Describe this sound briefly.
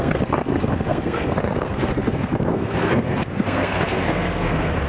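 Steady engine and road noise of a moving vehicle, heard from on board as it drives along a street.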